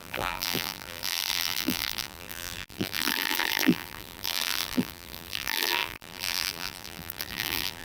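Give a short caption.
Handfuls of snails dropped into a water-filled clay jar: shells clattering against each other and plopping into the water. It comes in several irregular bursts.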